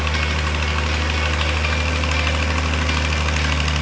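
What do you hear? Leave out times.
Engine of a boatyard travel lift running steadily at a low, even pitch as the lift carries a sailboat in its slings.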